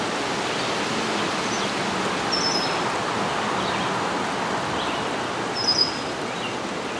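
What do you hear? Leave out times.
Outdoor woodland ambience.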